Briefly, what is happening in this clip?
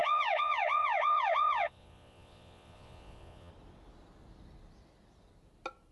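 Emergency siren wailing in a fast yelp.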